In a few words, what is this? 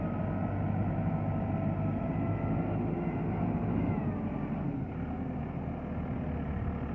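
tractor engine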